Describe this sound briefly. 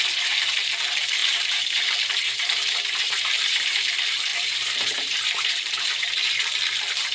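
Chicken pieces deep-frying in hot oil in a metal wok: a steady loud sizzle, with a few sharp clicks of tongs against the wok.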